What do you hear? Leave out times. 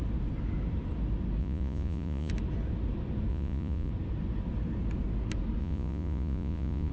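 Steady cabin noise of an Airbus A320neo on final approach, heard from a window seat: engine and airflow noise, mostly low, with a faint steady high tone.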